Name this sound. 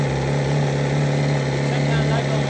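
motorcycle engine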